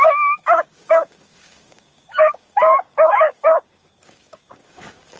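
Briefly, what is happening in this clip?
Beagles baying on a scent trail in short, pitched yelps that come in bursts of a few quick calls.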